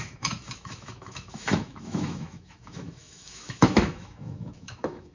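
Hard plastic and metal knocks and clicks as a rear wheel and axle rod are worked onto a Huffy toddler scooter's frame, with the loudest knock about four seconds in.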